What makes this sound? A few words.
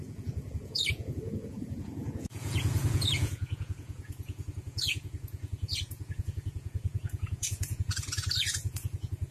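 budgerigar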